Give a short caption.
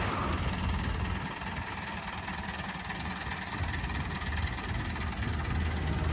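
Diesel engine of an Indo Power hydra pick-and-carry crane running steadily while it carries a suspended dumper body.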